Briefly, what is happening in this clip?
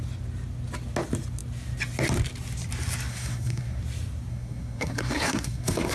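Art supplies being handled.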